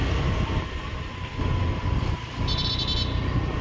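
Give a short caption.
Street traffic with engines running steadily and short horn toots a few times, with voices in the background.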